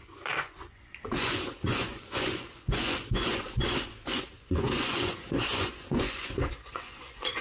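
A hand rummaging through a box of foam packing peanuts: a rapid, irregular series of rustling, crunching scrapes with light clinks from a glass jar among them.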